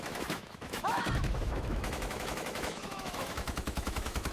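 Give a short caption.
Battle soundtrack of rapid automatic rifle and machine-gun fire.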